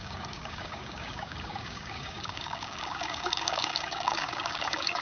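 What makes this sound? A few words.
creek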